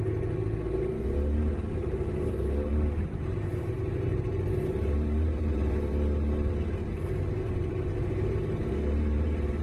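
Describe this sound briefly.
Small fishing boat's engine running steadily under way, its pitch repeatedly rising and falling as the throttle is eased on and off.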